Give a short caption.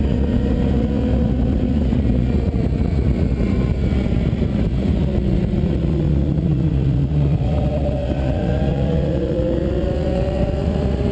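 Suzuki GSR 750's inline-four engine, heard from the rider's seat while riding.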